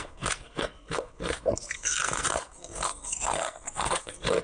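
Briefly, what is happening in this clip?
Close-miked biting and chewing of hard frozen purple ice bars.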